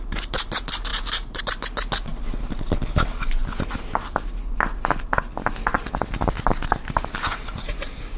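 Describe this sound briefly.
Fast tapping and scratching with fingertips and nails on a series of handheld objects.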